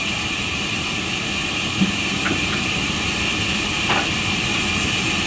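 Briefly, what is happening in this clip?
Large sawmill band saw running steadily while planks are fed through the blade: a continuous loud, high whine with machine noise underneath. A few faint knocks of wood being handled come now and then.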